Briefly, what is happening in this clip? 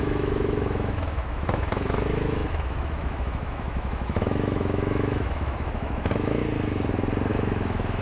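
Motorcycle engine at low speed in traffic, the throttle opened and eased off several times so the engine note rises and drops in short spurts.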